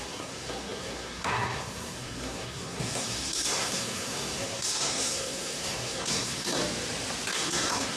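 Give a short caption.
Small pieces of maida dough deep-frying in hot oil in a metal kadai, with a steady sizzle. Throughout, a wire-mesh spider skimmer stirs them and makes repeated short scrapes and clinks against the pan.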